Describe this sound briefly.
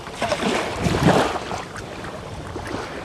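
Small sea waves washing in on the shore, swelling and easing, with wind buffeting the microphone.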